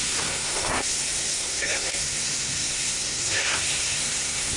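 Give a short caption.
Beef burger patties sizzling on a hot cast-iron griddle plate.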